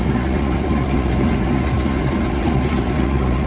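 Engine and road noise inside the cabin of a moving vehicle: a steady low drone with a faint constant whine above it.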